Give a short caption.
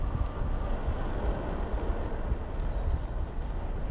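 Wind buffeting the action camera's microphone while riding an electric bike at speed: a steady, heavy rumble.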